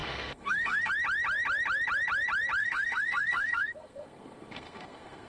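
Car alarm going off, a rapid rising whoop repeated about five times a second for roughly three seconds before cutting off suddenly, set off by amateur wiring of a car stereo. A short burst of noise comes just before it starts.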